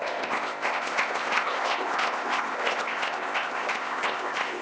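Audience applauding: dense clapping that starts suddenly and keeps up at an even level.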